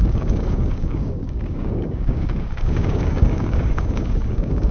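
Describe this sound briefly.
Mountain bike riding fast down a dirt singletrack, heard from a camera mounted on the bike: a steady low rumble and rattle of the tyres and frame over the rough ground, with scattered sharp clicks and knocks.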